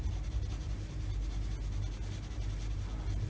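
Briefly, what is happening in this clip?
A Koh-i-Noor Tri-Tone coloured pencil scratching faintly and steadily across paper in small blending strokes, working colour over a watercolour layer.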